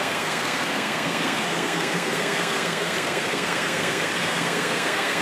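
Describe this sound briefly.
Märklin HO scale model trains running on the layout.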